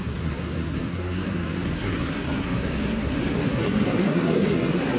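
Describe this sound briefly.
Shallow water lightly splashing and trickling as a Pembroke Welsh corgi wades into a pond.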